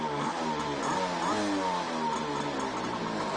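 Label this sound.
jet ski engine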